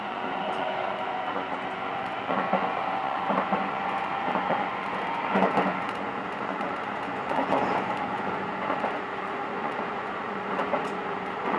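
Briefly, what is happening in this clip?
Keikyu New 1000 series electric train heard from inside the passenger car while running at speed: a steady rumble of wheels on rail under a held electric motor whine that drifts slowly in pitch, with a few scattered knocks from the track.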